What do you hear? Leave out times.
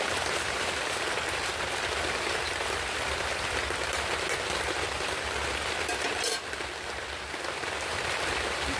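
Small fish frying in hot oil in an iron wok: a steady sizzle and crackle.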